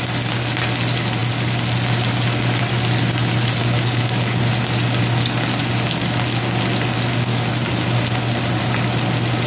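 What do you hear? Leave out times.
Chopped onions sizzling steadily in hot oil in a nonstick frying pan, with scattered light scrapes and knocks of a wooden spatula stirring them.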